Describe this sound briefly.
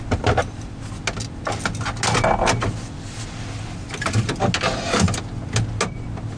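Plastic dashboard trim bezel around a car radio being pulled off, its clips letting go in irregular clusters of sharp clicks, snaps and knocks, over a low steady hum.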